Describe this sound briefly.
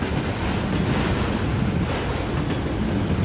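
Autorack freight cars rolling past on steel rails: a steady wheel-on-rail rumble with a repeating clickety-clack as the wheels cross the rail joints.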